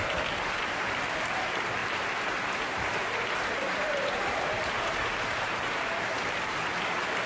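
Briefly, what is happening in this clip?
Concert audience and orchestra applauding, a steady dense clapping, with a few voices calling out over it.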